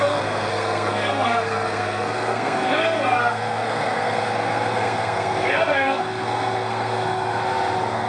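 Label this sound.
tractor engine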